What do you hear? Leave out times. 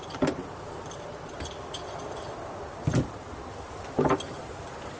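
Wooden beehive frames and boxes being handled.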